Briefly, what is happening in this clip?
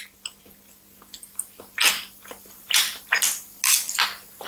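Metal spoon clinking and scraping against a ceramic bowl in short, sharp strokes, with close-up chewing of food.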